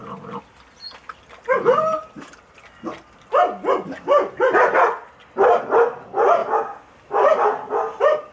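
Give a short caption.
Saarloos wolfdog puppies yipping and barking: short, high calls in quick runs and single yaps, repeated all through.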